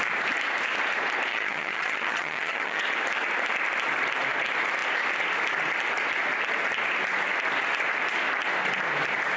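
Audience applause, breaking out all at once and holding steady.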